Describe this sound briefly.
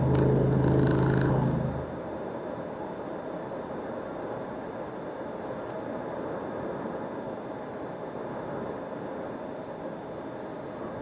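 Steady tyre and engine noise of a car cruising on a two-lane highway, heard from inside the cabin.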